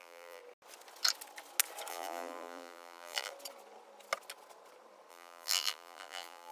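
Hand-handling noises on a wooden workbench: scattered sharp taps, clicks and light scrapes as a glue bottle and a steel C-clamp are picked up, set down and fitted, with a quick run of metal clinks near the end.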